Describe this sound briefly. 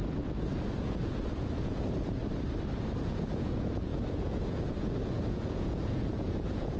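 Steady low rumble and hiss of a car driving on a rain-wet road, with wind buffeting the microphone.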